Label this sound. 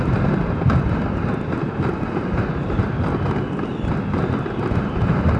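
firecrackers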